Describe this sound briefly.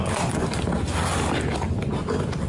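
Cardboard shipping box being cut open with a kitchen knife and its lid pulled back: scattered scrapes, small taps and the tearing of cardboard and packing tape.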